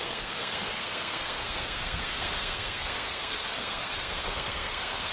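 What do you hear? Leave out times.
Waterfall rushing steadily.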